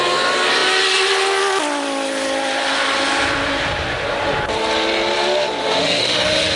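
Race car engine at full throttle, its pitch climbing and then stepping down at each upshift, several times.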